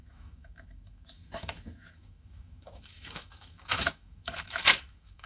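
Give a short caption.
Hands handling small plastic and paper craft supplies on a desk: light clicks, taps and rustling.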